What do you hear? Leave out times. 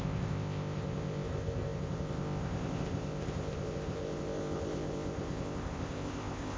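Dodge Neon SRT-4's turbocharged 2.4-litre four-cylinder engine running at a steady cruise, heard from inside the cabin as a constant engine drone under road rumble.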